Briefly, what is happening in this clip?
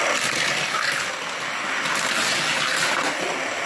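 Steady hiss with a handful of sharp clicks and knocks as a plastic toy race track and a die-cast toy car are handled.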